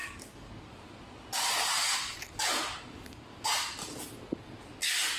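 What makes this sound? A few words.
hiss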